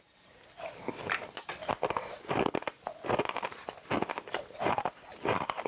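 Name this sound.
candy crunching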